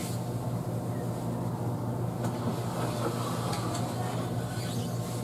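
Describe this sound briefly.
Steady low mechanical hum, like a running motor or fan, with a few faint light clicks scattered through it.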